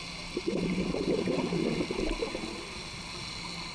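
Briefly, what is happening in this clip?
Scuba diver's regulator breathing underwater.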